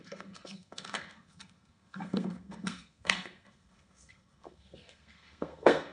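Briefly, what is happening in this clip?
Cardboard and plastic being handled on a wooden tabletop: an iPhone retail box and its accessory packs scuffing and knocking several times.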